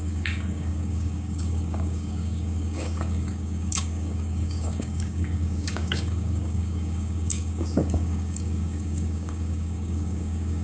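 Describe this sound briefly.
A steady low hum runs throughout, with scattered faint clicks and taps.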